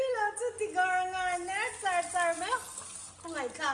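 A person's high-pitched voice making several drawn-out wordless cries that rise and fall in pitch.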